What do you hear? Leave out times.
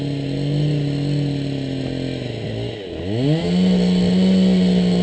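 Husqvarna 365 SE (65 cc) two-stroke chainsaw engine driving a Lewis chainsaw winch that is pulling boulders, running steadily under load.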